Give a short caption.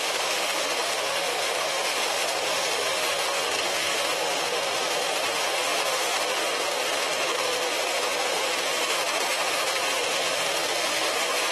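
An FPV aircraft's motor and propeller run steadily with rushing air, heard loud and close from the onboard camera.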